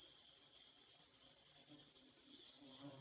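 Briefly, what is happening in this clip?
A steady, high-pitched drone of insects from the surrounding forest.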